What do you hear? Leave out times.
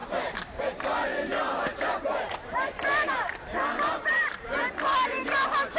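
Protest crowd shouting, many raised voices overlapping continuously with no single clear speaker.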